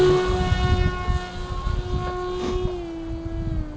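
Electric motor and propeller of a radio-controlled flying wing whining at a steady pitch as the plane climbs away after a hand launch, fading as it goes. The pitch drops slightly about three seconds in.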